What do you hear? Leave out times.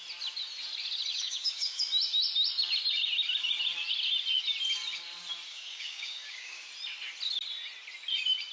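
Woodland ambience: many birds chirping and trilling at once, a dense continuous chorus of short high calls and rapid trills.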